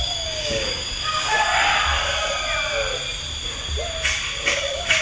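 Cats meowing: about five short calls, each rising and falling in pitch.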